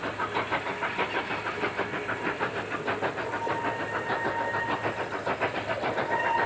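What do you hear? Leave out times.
Narrow-gauge K-36 Mikado steam locomotive 488 working hard up a grade, its exhaust beating in a steady rapid chuff.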